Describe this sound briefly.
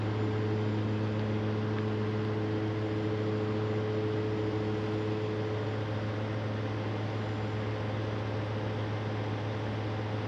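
Steady low drone of an idling vehicle engine, heard from inside a cab.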